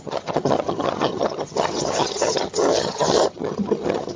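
Close-miked eating of sour-spicy braised chicken feet: wet chewing and smacking with dense clicks and crackles as the skin and small bones are gnawed. Longer hissing sucks come about two and three seconds in.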